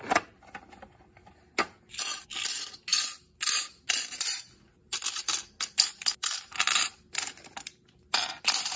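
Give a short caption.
Plastic beads poured from a plastic bag into a clear acrylic drawer, clattering and clicking among the other beads.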